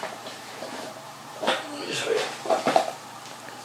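A man's voice making a few short, wordless sounds in the second half.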